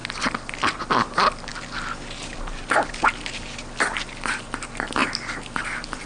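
A Chihuahua crunching and gnawing a crispy dried duck leg-joint treat, with irregular sharp cracks and crunches, the loudest about half a second in and about two and a half seconds in.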